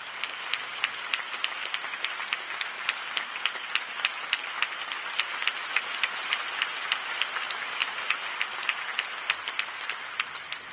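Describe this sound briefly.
Concert audience applauding, with sharp claps from someone close by standing out above the crowd.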